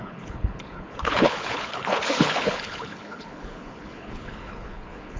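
Water splashing about a second in, for a second and a half, as a hooked blue catfish thrashes at the surface while it is landed beside the boat.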